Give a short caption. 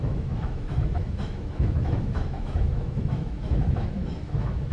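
Water-powered corn mill's gearing turning: large toothed gear wheels and shafts driving the millstones, with an irregular clatter of knocks over a low rumble.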